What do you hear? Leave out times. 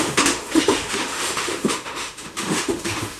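A boxer and a pit bull puppy playing together: dog play noises, with irregular short clicks and knocks.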